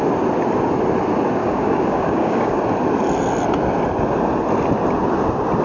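Steady rushing of fast-flowing river water, with wind buffeting the microphone.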